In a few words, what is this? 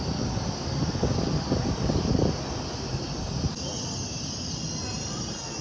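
train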